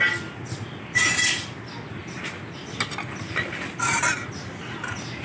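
Metal cookware and utensils clinking and scraping a handful of times, short knocks with a slight metallic ring, the longest a brief scrape about a second in.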